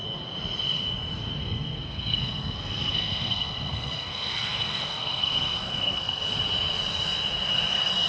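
MiG-29 fighter's twin jet engines whining steadily on the ground: a high, even whine over a low rumble, growing a little louder near the end.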